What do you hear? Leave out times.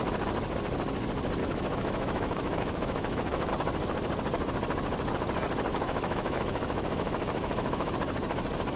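Helicopter in steady cruising flight heard from on board: a constant, unchanging drone of rotor and engine noise.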